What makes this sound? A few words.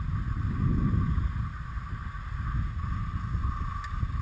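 skis on snow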